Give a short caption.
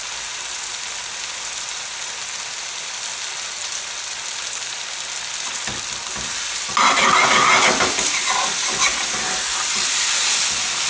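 Thick curry sauce sizzling in an aluminium pan over a high gas flame.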